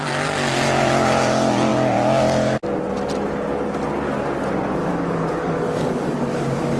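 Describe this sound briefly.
Racing powerboat outboard engines running at high revs as the F1 tunnel boats race past, their pitch shifting.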